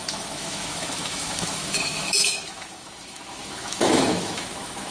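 Diced onions frying in a pan with a steady sizzle, while a metal spoon clinks as ginger-garlic paste is scooped from a jar into the pan. There is a brighter clatter about two seconds in and a louder knock about four seconds in.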